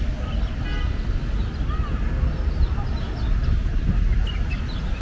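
Outdoor ambience on a waterfront promenade: a steady low rumble with scattered short high chirps and brief calls over it, one pitched call about a second in and another about two seconds in.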